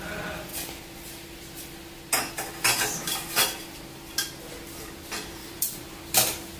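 Dishes and cutlery clinking and knocking together: a run of sharp clinks starting about two seconds in and going on for some four seconds, over a steady low hum.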